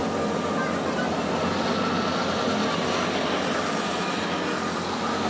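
Go-karts running around the track with their engines going, a steady mechanical drone, with several karts passing close by near the end.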